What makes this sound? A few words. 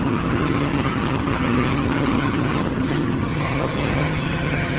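motorcycle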